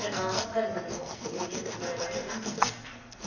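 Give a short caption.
Sandpaper rubbed back and forth over the metal bottom of a small cooking pot: quick, repeated rasping strokes.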